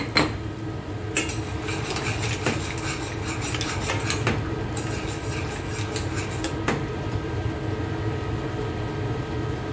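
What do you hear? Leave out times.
Long metal tongs clinking and scraping against a stainless steel saucepan as linguine in tomato seafood sauce is tossed.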